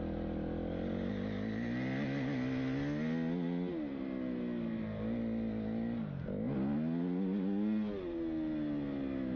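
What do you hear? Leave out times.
Enduro motorcycle engine being ridden hard, its pitch climbing under throttle and dropping back again and again as the rider accelerates and eases off.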